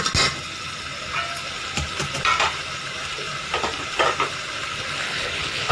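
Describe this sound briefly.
A curry mixture of masala paste, potato, tomato and prawns sizzling steadily in oil in a metal pot, while a steel ladle stirs it, scraping and clinking against the pot in short bursts.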